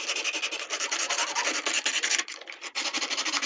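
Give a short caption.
80-grit sandpaper rubbed back and forth by hand in a square hole cut in a plastic shifter bezel, opening it out to final size for a rocker switch.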